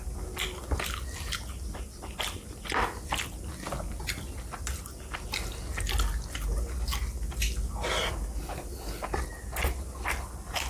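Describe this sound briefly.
Close-up mouth sounds of rice and fish eaten by hand.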